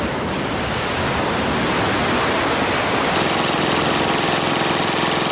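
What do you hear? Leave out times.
A motor on a small fishing boat running.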